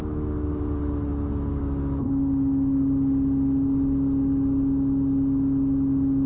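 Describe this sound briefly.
Ferrari SF90's twin-turbo V8 with a Novitec sport exhaust, heard from inside the cabin while the car slows from high speed.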